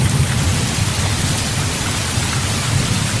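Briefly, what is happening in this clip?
Heavy rain falling steadily with rolling thunder. Low rumbles swell and fade several times under the even hiss of the rain.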